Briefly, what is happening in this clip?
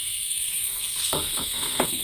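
Compressed air hissing steadily through a Central Pneumatic mini detail spray gun.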